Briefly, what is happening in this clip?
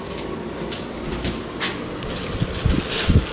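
Thin plastic shopping bag rustling and crinkling as it is handled and set over an air purifier's outlet, with the purifier's fan running steadily underneath.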